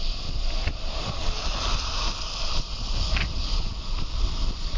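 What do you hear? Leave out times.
Steady wind rush on the microphone of a bicycle camera riding on a wet road, with tyre hiss and motor traffic passing close alongside.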